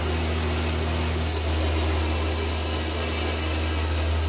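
Baker portable bandsaw mill running steadily, its saw head travelling along the log as the band blade saws lumber: a constant low drone with a high hiss over it.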